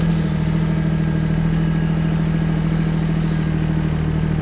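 KYMRON XH20 mini excavator's Yanmar diesel engine running steadily at idle while the machine digs, holding its speed under the hydraulic load without struggling.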